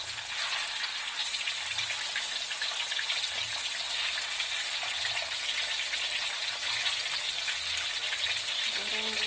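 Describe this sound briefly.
Whole catfish frying in hot oil in a wok: a steady, even sizzle.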